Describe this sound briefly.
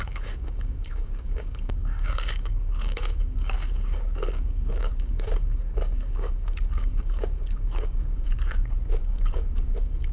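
A person chewing and biting into rice noodles and crisp raw cabbage.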